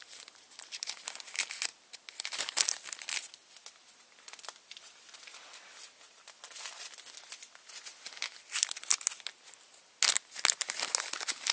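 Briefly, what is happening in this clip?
Clear plastic bag crinkling as it is handled and opened to get at a new O-ring, in irregular bursts of crackling with two louder spells.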